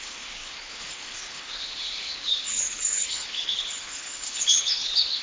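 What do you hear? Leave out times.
Small birds chirping and twittering, many short calls and quick trills overlapping and coming and going, over a faint steady background hiss.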